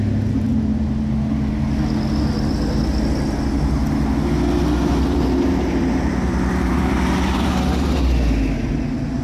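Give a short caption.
Convoy of WWII-era military vehicles driving past one after another, their engines running. The sound swells and fades several times as each vehicle passes close by.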